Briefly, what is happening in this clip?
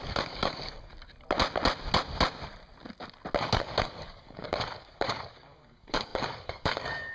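Handgun shots fired in rapid strings of several, with short pauses between strings, as a competitor runs a practical shooting stage.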